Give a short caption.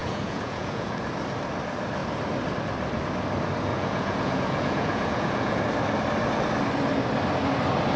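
Road traffic passing close by: cars and a large box truck driving past.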